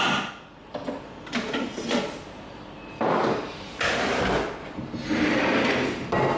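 Thermomix's stainless-steel mixing bowl and lid being handled and set in place: a series of separate clunks and knocks, the loudest about three seconds in, with a short scraping rustle near the end.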